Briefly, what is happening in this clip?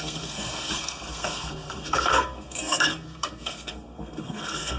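Metal spoon scraping and clinking against a stainless-steel plate while scooping up an omelette and moving it into a steel bowl.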